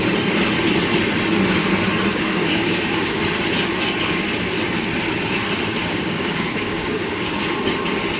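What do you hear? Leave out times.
A freight train's cars rolling past.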